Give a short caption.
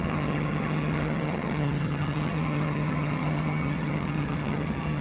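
Small motorcycle engine running under way at a steady speed.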